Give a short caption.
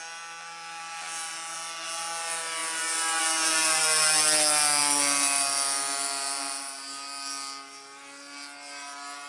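Evolution 20cc GX2 gas engine with a 15x6 propeller droning as a Hangar 9 Ultra Stick RC plane flies past.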